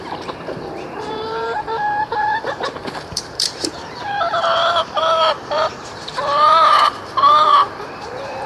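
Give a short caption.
Chickens clucking and calling: a few faint calls.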